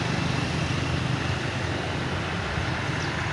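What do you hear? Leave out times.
Combine harvester's diesel engine running steadily with a constant low hum.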